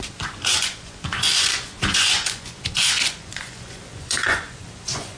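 Soft rustles and scrapes of hands handling cardstock and a loop of twine on a tabletop, in several short, faint bursts.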